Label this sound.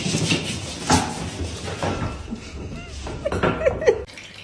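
cat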